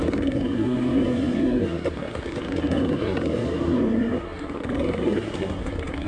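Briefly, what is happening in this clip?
Husqvarna TX300i two-stroke fuel-injected dirt bike engine being ridden hard in short throttle bursts. Its pitch climbs and drops over and over with brief lulls between.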